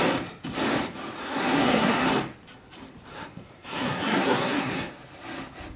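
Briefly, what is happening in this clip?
A pencil held against a scrap-wood block scraping along a particleboard disc as the block is slid around its curved edge to draw an offset line, in several long rubbing strokes with short pauses between them.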